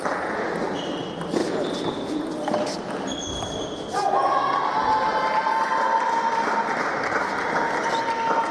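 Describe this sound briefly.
Busy table tennis hall: a steady babble of many voices, with sharp clicks of celluloid balls struck by paddles and bouncing on tables from several matches at once.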